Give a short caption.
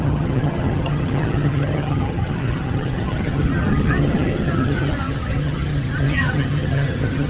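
Busy outdoor ambience: nearby people talking over a low, steady engine rumble, with scattered short chirps.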